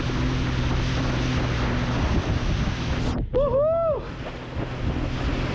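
Jet ski engine running steadily at towing speed, with rushing water and wind buffeting the microphone. About three seconds in, a person gives a short, two-part rising-and-falling whoop over it.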